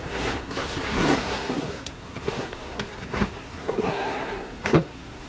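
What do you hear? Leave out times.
Handling noise: irregular rustles and light clicks of plastic tubs and a feeding cup as they are moved.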